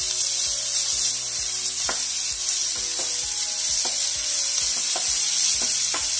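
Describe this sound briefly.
Chopped onions and ginger-garlic paste sizzling in hot oil in a frying pan, being sautéed to cook off the paste's rawness.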